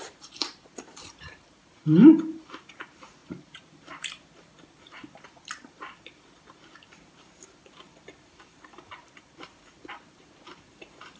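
Close-up mouth sounds of a person chewing soft rice and beef eaten by hand: small, irregular wet clicks and smacks. About two and a half seconds in comes a brief low hum that rises in pitch, the loudest sound.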